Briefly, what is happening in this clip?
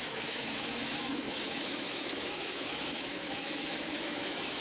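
Onboard sound of a rear-wheel-drive RC drift car running.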